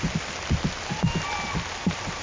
Rain in the evening, Taavi Tulev